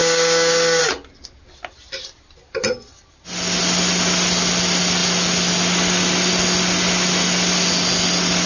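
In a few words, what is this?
power tool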